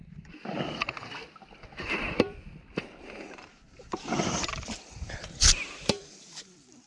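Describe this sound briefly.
Hands digging into a mud-shrimp burrow in wet ground, in irregular bursts of scraping and handling noise with a few sharp clicks.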